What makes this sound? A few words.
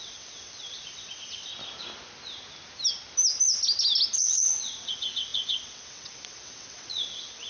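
red warbler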